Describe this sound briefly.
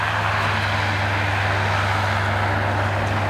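Airboat engine and propeller running with a steady low drone.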